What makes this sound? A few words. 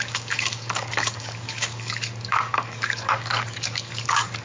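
motherboard handling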